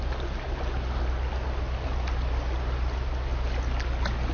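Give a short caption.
River water running steadily around the wading angler, a low even rush, with a few faint drips and small splashes from hands working in the water.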